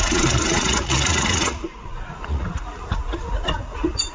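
A power tool runs loudly for a little under two seconds, then cuts off, leaving scattered knocks and clanks of metal work on the suspension.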